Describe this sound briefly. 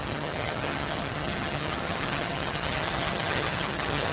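Strong wind blowing over the microphone.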